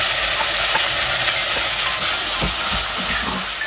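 Oil sizzling in a pot as diced potato and carrot are tipped into frying onions, then stirred with a wooden spatula, with a few soft knocks of the spatula against the pot in the second half.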